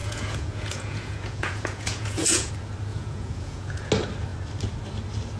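Large plastic water bottle being handled and its cap twisted open: faint crackles of the plastic, a louder crinkle about two seconds in, and a sharp click about three and a half seconds in.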